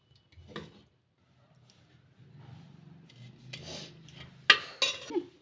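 Steel spoon stirring thick curry in a ceramic bowl, rubbing and scraping against the bowl, with a few sharp, louder scrapes about four seconds in.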